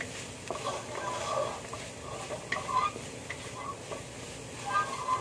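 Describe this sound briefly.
Minced filling sizzling in a hot wok while a wooden spatula stirs it, scraping and tapping against the pan with frequent short clicks over a steady frying hiss.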